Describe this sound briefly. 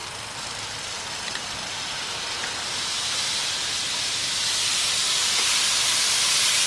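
A passenger train running through at speed on snow-covered tracks.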